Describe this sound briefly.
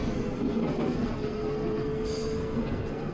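JR Central 313 series electric train running, heard from inside the front cab: a steady rumble with a tone whose pitch rises slightly, and the wheels knocking over rail joints and points a few times.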